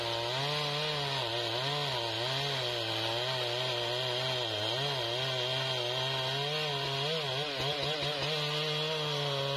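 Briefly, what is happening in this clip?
Large Stihl chainsaw at full throttle, cutting through a thick trembesi log, its engine note wavering as it bogs and recovers under load.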